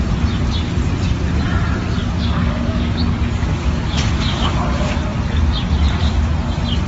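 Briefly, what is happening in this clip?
Outdoor garden ambience.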